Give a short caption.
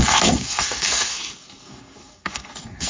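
Cardboard and plastic packaging of a trading-card hobby box being torn and pulled open.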